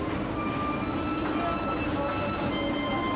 Levent metro station, a week of transit, monday morning - Levent metro station, a week of transit, thursday morning
What was yesterday?
Istanbul Province/Istanbul, Turkey